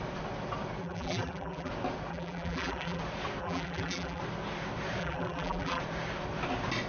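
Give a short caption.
Plastic clicks and knocks as a housing wrench loosens the pre-filter housings of a reverse-osmosis water filter and the housings are handled: scattered sharp taps, about eight to ten over the stretch.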